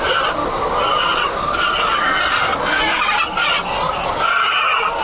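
Many caged laying hens calling at once, a dense, steady din of overlapping clucks, a little louder about four and a half seconds in.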